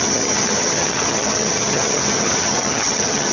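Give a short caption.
Brass MAPP-gas hand torch on a hose: gas hisses from the nozzle.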